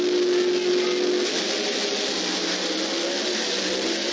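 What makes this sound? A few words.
race car engine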